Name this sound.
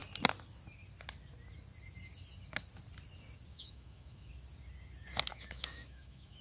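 plastic bag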